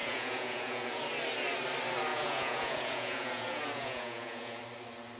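Grand Prix race motorcycles passing at speed down the straight, their high engine notes falling in pitch as they go by and fading over the last second or so.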